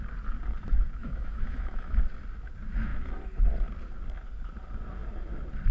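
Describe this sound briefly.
A snowboard sliding and scraping over crusty, tracked snow, with wind buffeting the helmet camera's microphone as a constant low rumble.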